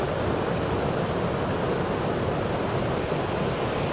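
Steady rain falling, a constant even wash of noise with no single drops standing out.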